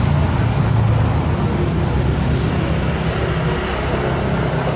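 Steady low rumble of outdoor background noise, with a fainter hiss above it and no distinct separate sounds.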